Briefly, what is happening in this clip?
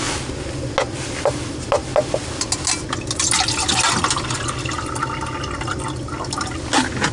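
Small metal camping cookware being handled: a canister and mug clinking and knocking, with many scattered sharp clicks and a few short ringing taps.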